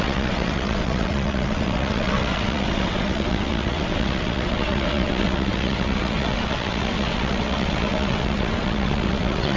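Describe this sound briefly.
Steady drone of a ferry's engines under way, with the rush of churning wake water at the stern.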